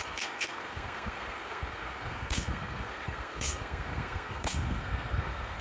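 Black plastic fidget pad being clicked: a quick run of small clicks at the start, then three sharp single clicks about a second apart, with the low rustle of fingers handling the toy.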